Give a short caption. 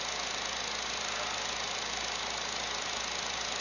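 16mm film projector running: a steady mechanical whirr and light clatter with hiss.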